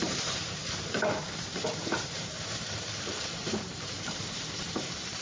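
A wooden spatula stirring a sweet corn and vegetable mixture in a non-stick kadai over a steady frying sizzle, with a few sharper knocks of the spatula against the pan, the loudest about half a second in.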